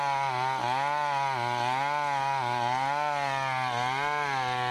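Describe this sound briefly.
Small chainsaw running under load as it rips lengthwise through a log, cutting planks along the grain.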